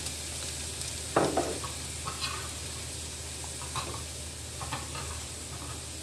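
Chopped onion sizzling in hot oil in a frying pan: a steady hiss with a few short pops and crackles.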